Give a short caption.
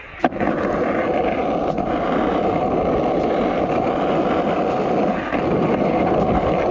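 Skateboard wheels rolling over rough concrete.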